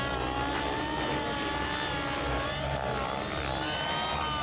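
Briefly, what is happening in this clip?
Century Radikal N640 RC helicopter's OS 55 two-stroke nitro engine and rotor blades running at flight speed, the engine note rising and falling repeatedly as it flies 3D manoeuvres.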